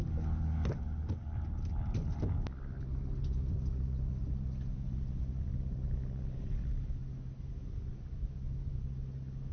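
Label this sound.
boat motor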